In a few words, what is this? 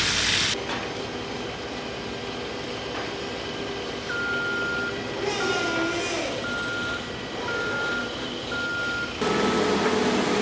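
reversing alarm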